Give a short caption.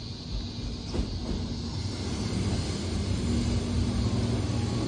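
JR 205 series 3100 subseries electric train arriving at the platform, growing steadily louder as it nears, with a low steady hum under the rumble of the wheels on the rails.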